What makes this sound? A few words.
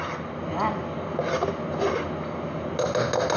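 spoon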